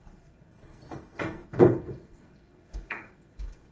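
A few separate dull knocks and thumps, the loudest a little under two seconds in, followed by two low thuds about half a second apart that fit footsteps as the player walks round the pool table.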